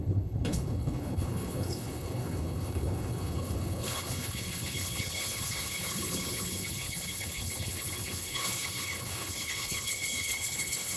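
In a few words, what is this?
bandsaw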